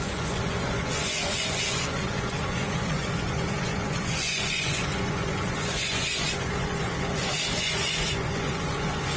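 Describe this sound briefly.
Electric grinding wheel motor running with a steady hum.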